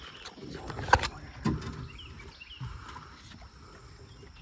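Handling noise from a trotline being pulled hand over hand along the side of a small boat, with one sharp knock about a second in and a softer thud just after.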